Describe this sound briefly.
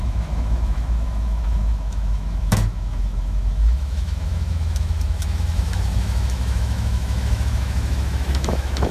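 1955 Chevy pickup's engine running as the truck drives slowly, heard from inside the cab.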